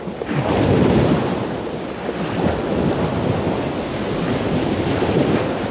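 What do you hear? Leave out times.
Sea surf washing onto a sandy beach, rising and falling in swells, with wind buffeting the microphone.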